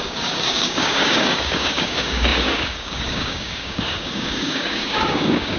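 Rushing wind on the microphone and a snowboard scraping over packed snow as a rider goes down the slope, a steady noise with a low rumble beneath it.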